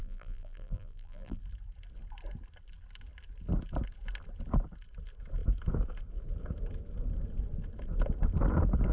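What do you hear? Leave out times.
Muffled water sloshing and gurgling around a GoPro camera held just underwater while snorkeling, in irregular surges.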